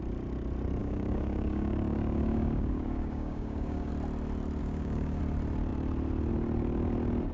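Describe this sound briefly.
Royal Enfield Bullet 500's single-cylinder four-stroke engine on the move, pulling up through the revs several times, each rise in pitch ending in a drop as it shifts or eases off, with steadier, lower-revving stretches between.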